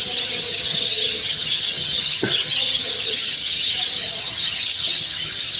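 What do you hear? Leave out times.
An egg-bound hen budgerigar flapping and calling as it is caught by hand in a wire cage and held.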